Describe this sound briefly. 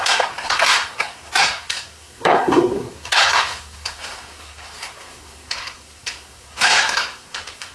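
Sharp plastic clacks and clicks of a Nerf Retaliator blaster fitted with a Worker short dart kit being worked by hand: about a dozen irregular snaps.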